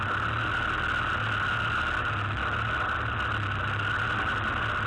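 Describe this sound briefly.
Off-road 4x4's engine running steadily and loudly, with no clear revving up or down.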